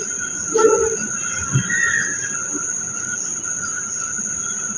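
Crickets chirping: a steady high trill with a louder pulse about three times a second.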